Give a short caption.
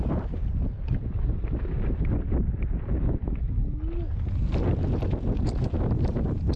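Wind rushing over an action camera's microphone on a fast mountain-bike descent, with the tyres on a dry dirt trail and frequent rattles and knocks from the bike.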